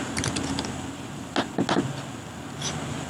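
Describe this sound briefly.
Typing on a computer keyboard: short bursts of a few quiet keystrokes.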